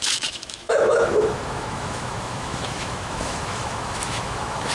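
A few sharp clicks and knocks, then steady outdoor background noise with a brief pitched sound just after it begins and a few faint ticks.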